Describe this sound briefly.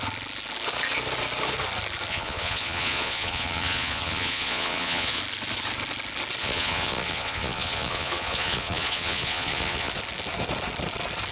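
Motorcycle engine running at low speed while the bike rides a rough dirt trail.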